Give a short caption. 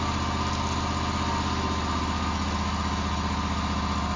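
Wood-Mizer LT40 portable band sawmill running, its power unit humming steadily.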